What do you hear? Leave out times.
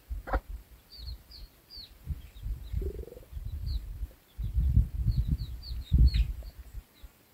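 Many short, high chirps from birds, falling in pitch and coming in quick succession, over irregular low rumbling, with a few sharp clicks.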